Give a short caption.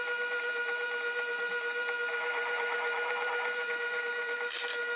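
Electric pottery wheel's motor whining steadily as it spins.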